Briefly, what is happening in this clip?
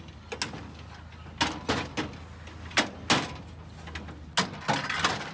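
Metal legs of a Tommy Camper slide-on being laid into a slide-out storage drawer: a string of irregular knocks and clunks as the tubes are set down against the drawer and each other.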